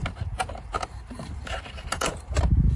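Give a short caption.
Plastic wiring-harness connectors on a car's engine-bay fuse box being unplugged and handled: irregular clicks, ticks and light rattles of the plugs and cables.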